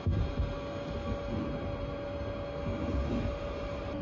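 Steady hum at one pitch, with two short knocks a fraction of a second in.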